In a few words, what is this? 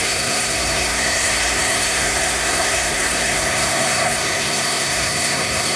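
electric motor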